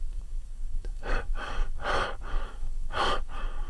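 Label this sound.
breathing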